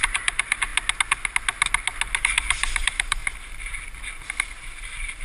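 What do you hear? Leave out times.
Mountain bike riding fast down a dirt forest trail: a low rumble of the ride on the bike-mounted camera.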